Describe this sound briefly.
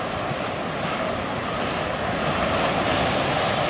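Steady rush of running water from water slides and pools, with faint voices of people mixed in.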